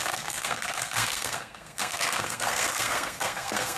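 Plastic courier mailer bag being slit with a utility knife and crinkling as it is pulled open and a hand reaches inside: dense crackling and ticking, with a brief pause just under two seconds in.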